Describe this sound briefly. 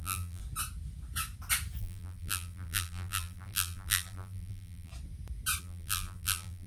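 Squeaky dog toy squeaked over and over as a puppy chews on it.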